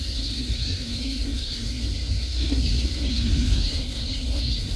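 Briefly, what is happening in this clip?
Steady outdoor woodland ambience: a constant high hiss with a low rumble underneath and no distinct events.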